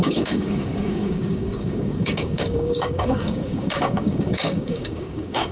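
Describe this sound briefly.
Metal spoon and fork clinking and scraping against a stainless steel pot while tossing a shredded salad.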